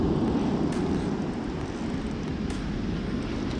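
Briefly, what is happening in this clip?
Steady roar of heavy surf breaking on the beach, with wind rumbling on the action camera's microphone.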